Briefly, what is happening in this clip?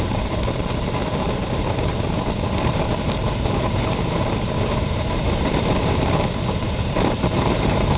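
Motorcycle engine running steadily at highway cruising speed with wind rushing over the bike-mounted camera.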